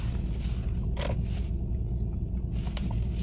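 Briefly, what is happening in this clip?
Toyota Mark II petrol straight-six idling steadily at about 1,000 rpm, heard from inside the cabin just after a flooded cold start, running with very strong vibration.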